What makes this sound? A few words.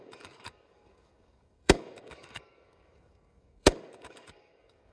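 rifle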